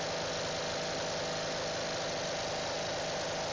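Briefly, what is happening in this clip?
An engine running steadily at a constant loud level.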